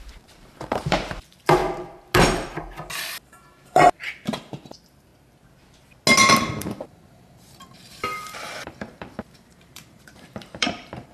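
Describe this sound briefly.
Kitchen prep sounds for breading chicken: scattered knocks and clinks of bowls and utensils, a knife cutting on a plastic chopping board, and baking paper rustling, each a short separate sound with pauses between.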